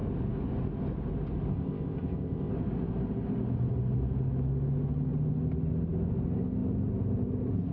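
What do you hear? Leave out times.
Car engine and road noise heard from inside the cabin.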